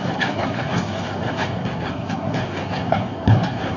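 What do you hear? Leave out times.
Hands working soft biscuit dough on a wooden board: faint scattered taps and short rustles as pieces are pinched off, rolled and set down, over a faint steady hum.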